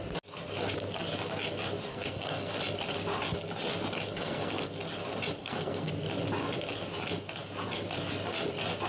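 Wooden spatula scraping and tapping against an aluminium kadai while a thickening milk-and-sugar sandesh mixture is stirred, in a run of short, irregular scrapes and taps.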